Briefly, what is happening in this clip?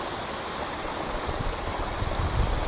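Steady rush of water spilling over a concrete weir into a pool.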